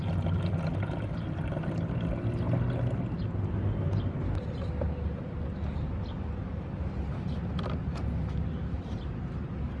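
Steady low rumble of distant city traffic, with a few faint plastic clicks as a trigger sprayer head is screwed onto a plastic spray bottle.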